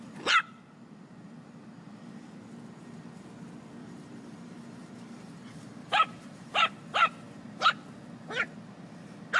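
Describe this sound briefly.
Small dogs barking in short, sharp yaps while playing.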